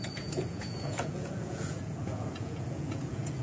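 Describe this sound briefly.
Light metallic clicks and clinks of clutch plates and linings being handled and fitted into a motorcycle's clutch housing.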